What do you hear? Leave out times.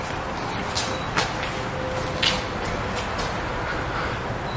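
Background ambience without speech.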